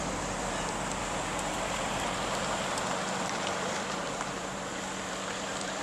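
Steady outdoor background noise: an even hiss over a low steady hum, with a few faint ticks and one sharper click a little past halfway.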